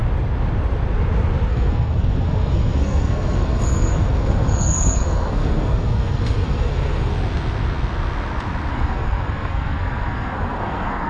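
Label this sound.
wind noise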